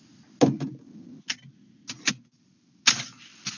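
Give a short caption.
Irregular clicking and clacking of a computer keyboard being typed on, with short flurries of keystrokes, heard over a video call with the background cutting in and out between them.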